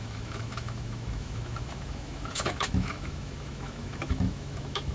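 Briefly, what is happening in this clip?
Irregular small clicks and knocks of metal frame parts and fittings being handled and fitted together while assembling an Ortur Laser Master 3 laser engraver.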